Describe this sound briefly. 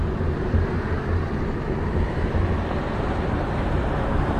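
Outdoor road-traffic rumble: a steady low drone of vehicles.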